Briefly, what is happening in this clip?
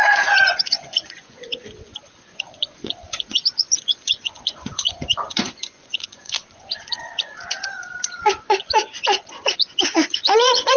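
Eggshell crackling in small clicks as fingers pick pieces off a hatching chicken egg, mixed with chicken calls.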